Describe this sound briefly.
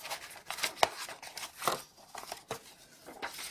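Packing materials being handled as a lamp is unboxed: plastic wrapping rustling and crinkling, with scattered sharp knocks and clicks as pieces are lifted out of a foam-lined cardboard box. The handling comes in irregular bursts with quieter pauses between them.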